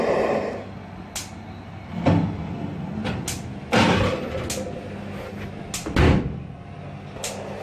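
Kitchen oven door and wire racks being handled: a series of clicks and metal knocks, with a loud clunk of the door shutting near six and a half seconds in. It follows a steady rushing noise that stops about half a second in.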